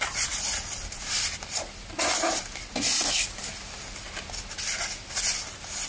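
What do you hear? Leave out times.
Soft, scattered rustles and light taps of stiff paper cards being handled over a paper journal page and pocket.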